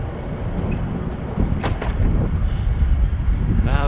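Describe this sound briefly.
Wind rushing over the microphone of a camera worn by a cyclist riding along a street, a steady low rumble with a few short clicks.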